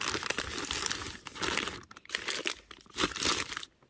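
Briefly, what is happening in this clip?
Crinkly coated tote bag and plastic snack wrappers rustling and crinkling as wrapped chocolate bars and snacks are packed into the bag by hand. It comes in a series of bursts with short pauses between them.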